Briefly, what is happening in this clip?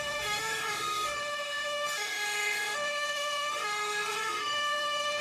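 German two-tone sirens (Martinshorn) of fire engines on an emergency run, more than one horn sounding at once so their high-low alternations overlap.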